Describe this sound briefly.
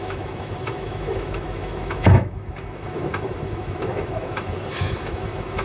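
Philips Hi Q International record player: light, regular ticking.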